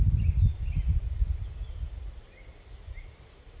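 Wind rumbling on the microphone, dying away a little over two seconds in, with a few faint bird chirps.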